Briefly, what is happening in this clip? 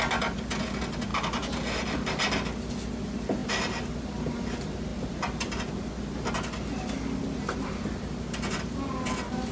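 Black marker drawing on paper in short, irregular scratchy strokes, faint against a low room hum.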